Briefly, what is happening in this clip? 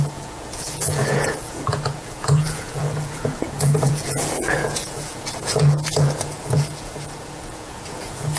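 Irregular light clicks and scratches of a small screwdriver turning the tiny screws that hold a lens retaining ring, with the plastic lens barrel being handled.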